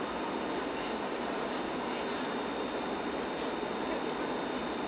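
Steady cabin noise inside an ATR 72 in flight: the drone of its twin turboprop engines and propellers mixed with the rush of air, with a faint high steady whine above it.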